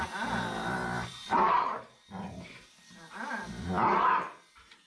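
Akita growling low and steadily, then barking sharply twice, about one and a half and four seconds in, with shorter growls between. This is the dog's defensive warning at the groomer handling him.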